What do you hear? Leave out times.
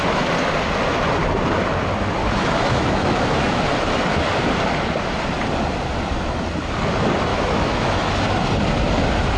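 Sea waves washing onto a sandy beach.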